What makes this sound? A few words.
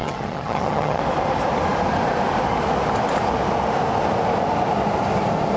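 vehicle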